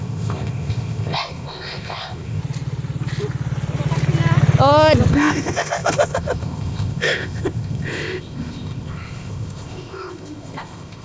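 Small motorcycle engine passing close, its hum building to loudest about four and a half seconds in and then fading away.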